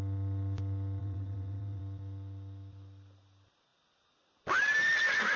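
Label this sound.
film score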